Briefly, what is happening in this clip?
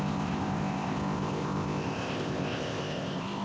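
Chevy 350 small-block V8 in an off-road Jeep working hard under load on a muddy climb.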